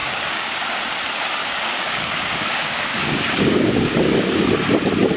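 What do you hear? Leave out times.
Water cascading off a stone wall and down wide stone steps of an outdoor stepped fountain, a steady rushing splash.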